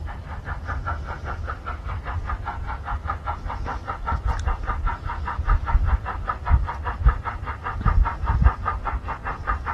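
DCC sound decoder in an OO gauge model of the BR Standard Class 7 steam locomotive 70000 Britannia playing steam-exhaust chuffs through its small speaker. It is a rapid, even beat of about five chuffs a second that grows louder from about halfway as the locomotive approaches, with a few low thumps near the end.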